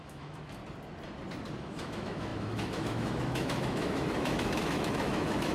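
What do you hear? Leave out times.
New York City subway train passing through the station on the elevated J/M line.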